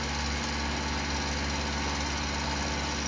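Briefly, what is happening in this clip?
Milling machine running.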